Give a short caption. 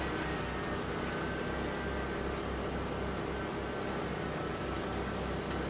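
Riding mower engine running steadily under load while pushing leaves with a front-mounted leaf plow.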